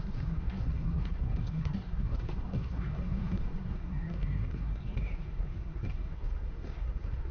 cologne, stadtgarten, soundmap, hauptweg, ende
stereofeldaufnahmen im september 07 mittags
project: klang raum garten/ sound in public spaces - in & outdoor nearfield recordings
hauptweg, ende gilbachstrasse